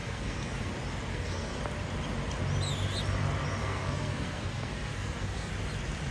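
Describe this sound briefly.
Outdoor harbour ambience.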